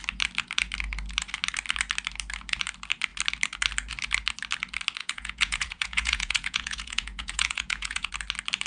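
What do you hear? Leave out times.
Continuous fast typing on a YUNZII AL66 65% aluminium mechanical keyboard with a PC plate, YUNZII Milk switches and dye-sub PBT keycaps: a dense, even stream of keystroke clicks.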